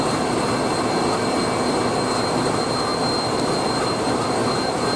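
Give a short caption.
Diesel generator sets of a Shatabdi Express end-on-generation power car running with a steady drone and a constant high whine, the generator belching heavy diesel smoke.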